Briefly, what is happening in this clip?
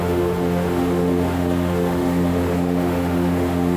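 Airboat's engine and air propeller running steadily under way: a loud, even drone that holds the same pitch throughout.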